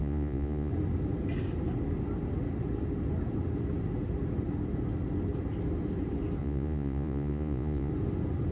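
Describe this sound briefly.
Steady cabin drone of an Airbus A321 in descent on approach: engine and airflow noise, even and low-pitched throughout, with a few faint clicks.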